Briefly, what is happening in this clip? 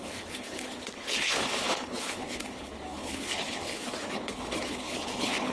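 Grapevine leaves being picked by hand and pushed into a plastic bag.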